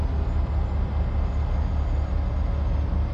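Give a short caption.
Heavy diesel truck engine running steadily with a low, pulsing rumble.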